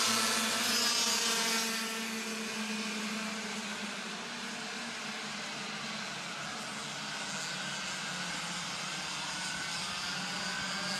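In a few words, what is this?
go-kart engine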